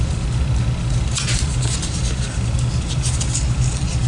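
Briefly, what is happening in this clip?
A small piece of scrapbook paper being handled and worked in the fingers close by.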